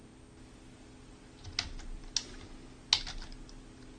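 A few separate computer keyboard keystrokes, quiet for the first second and a half and then about four clicks, the sharpest a little after three seconds in, over a faint steady hum.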